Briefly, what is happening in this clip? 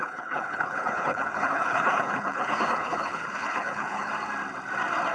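Atomic 4 inboard gasoline boat engine being started.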